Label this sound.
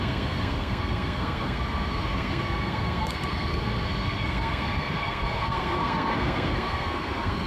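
jet engine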